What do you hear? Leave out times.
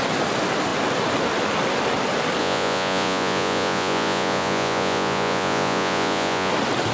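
Fast river water rushing over rapids: a steady, unbroken whitewater noise.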